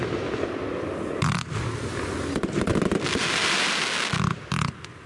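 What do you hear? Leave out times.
Elite Event Box Palm Battery W-105 consumer firework cake firing, its shots bursting into crackling stars.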